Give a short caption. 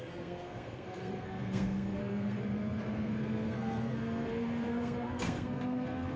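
Suburban electric train heard from inside its vestibule as it pulls away and gathers speed. The traction motors' whine climbs steadily in pitch over a rolling rumble, with occasional sharp wheel knocks over rail joints and switches.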